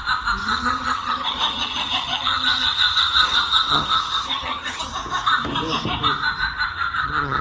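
Long unbroken run of snickering laughter, even ha-ha pulses about five a second, with faint talk underneath.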